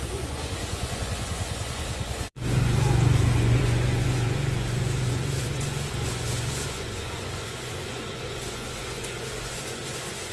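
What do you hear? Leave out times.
A motor vehicle engine running with a steady low pulse.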